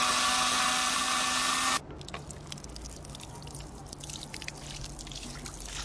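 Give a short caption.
Handheld power carving tool with a spinning disc grinding into black locust wood: a loud, steady high whine over a rushing grind that starts and stops abruptly.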